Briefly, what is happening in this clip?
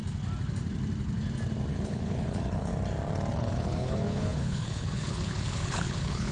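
ATV engine running steadily.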